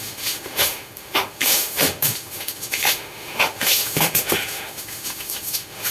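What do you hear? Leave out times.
Hands kneading a large mass of bread dough in a metal basin: irregular short slaps and squishes as the dough is pressed, folded and pulled.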